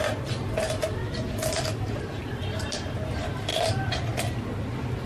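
Kitchen shears snipping through a raw whole chicken's bones: irregular sharp snips, about eight in all, over a steady low hum.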